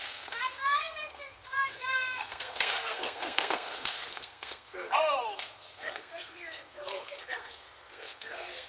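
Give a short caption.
Armoured sword fight.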